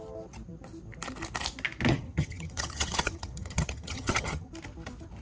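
A trading card pack's wrapper being torn open and crinkled, with irregular sharp crackles and rips as the cards are handled.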